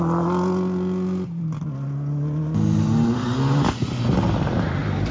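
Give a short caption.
Rally cars, among them Subaru Imprezas and a Mitsubishi Lancer Evolution, passing one after another on a gravel stage, about four in all. Each engine revs hard and climbs through its gears as the car accelerates out of the corner.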